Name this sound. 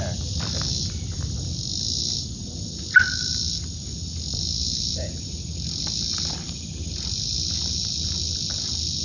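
insects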